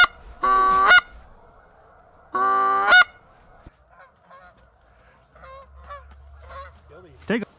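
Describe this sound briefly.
Loud, close goose honks in short bursts.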